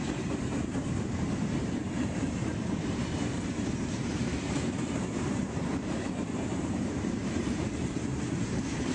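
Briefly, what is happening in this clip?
Empty steel-hauling bulkhead flatcars of a freight train rolling past, a steady rumble of steel wheels on rail with clickety-clack over the rail joints.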